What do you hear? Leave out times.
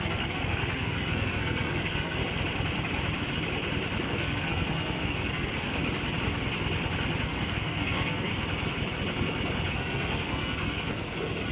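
Fishing boat's engine idling with a steady hum, under wind and water noise.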